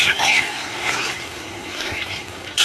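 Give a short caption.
A metal spoon stirring chicken pieces and sliced onions in a cooking pot, with a series of short scrapes and clinks against the pan over a soft sizzle of the chicken cooking in its juices.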